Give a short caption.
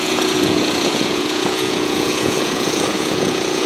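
Boeing 737-800's CFM56-7B turbofan engines at takeoff power: a steady jet roar with a whine in it, the pitch sliding slightly and the sound slowly fading as the airliner rolls away down the runway and climbs out.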